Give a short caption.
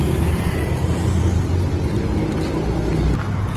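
Road traffic on a multi-lane city road: cars and a motorcycle passing, a steady low rumble of engines and tyres.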